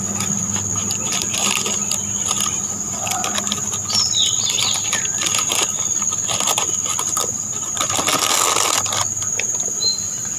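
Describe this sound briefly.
Plastic bags crinkling with small clicks as pellet bait is handled and pressed onto a bomb hook rig.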